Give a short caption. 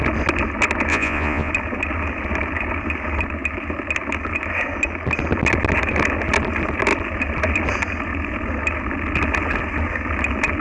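Mountain bike rattling without a break as it rides a rough, bumpy dirt trail, picked up close by a camera clamped to the handlebar: chain, frame and components clattering, with frequent sharp knocks from the bumps.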